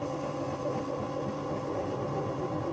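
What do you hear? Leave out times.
Vintage Karger metal lathe running with a steady motor-and-gear hum and whine.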